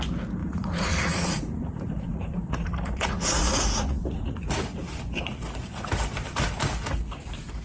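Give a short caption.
Close-miked eating of spicy Korean fire noodles: irregular wet smacks, clicks and chewing, with a few louder slurps.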